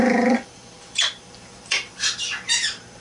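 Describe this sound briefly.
Pet parrot vocalising.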